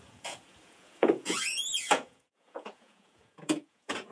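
Hands working at a dock shore-power pedestal and its cord: a few clicks, a loud clattering scrape with a squeal about a second in, then several separate knocks.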